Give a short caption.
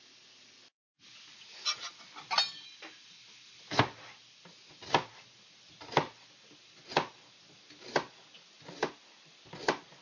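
Chef's knife chopping rhubarb stalks on a plastic cutting board.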